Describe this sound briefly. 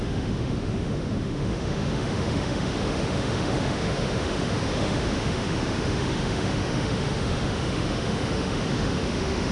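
Linville Falls' whitewater cascades rushing steadily through the rock gorge: a loud, deep, unbroken rush of falling water.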